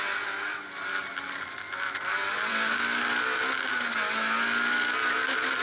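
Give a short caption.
Peugeot 306 rally car's four-cylinder engine heard from inside the cabin at full stage pace, revving up through the gears with a drop in pitch at each shift.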